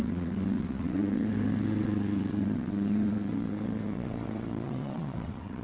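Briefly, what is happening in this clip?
A motor vehicle's engine passing close by.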